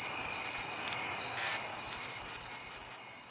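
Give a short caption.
A steady high-pitched trill like crickets.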